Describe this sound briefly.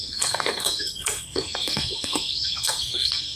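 Steady high insect buzz with repeated falling chirp calls. Scattered sharp clicks and smacks come from someone eating rice by hand from a paper wrapper.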